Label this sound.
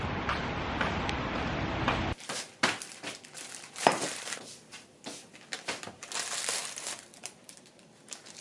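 dishes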